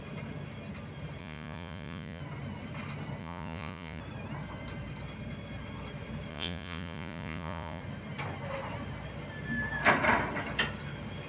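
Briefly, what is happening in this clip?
Kobelco hydraulic excavator running and working in river rock: a steady engine and hydraulic din.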